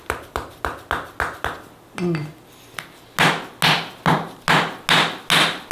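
Mallet tapping a wooden chisel held against a person's leg in percussive bodywork: a steady run of sharp knocks, about three a second. After a short pause the knocks come back louder and a little slower.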